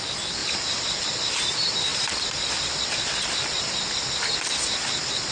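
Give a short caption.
Steady insect chorus, a continuous high shrill drone, with short sharp snaps and crackles scattered through it.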